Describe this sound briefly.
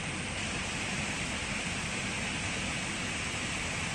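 Steady, even hiss inside an NS Intercity train carriage standing at a platform, with no change in level or pitch.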